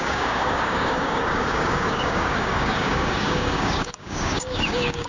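Outdoor background: a steady rushing noise with faint bird chirps, and a few short calls of one held pitch in the second half.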